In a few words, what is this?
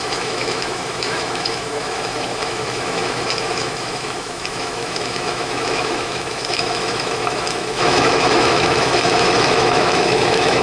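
welding arc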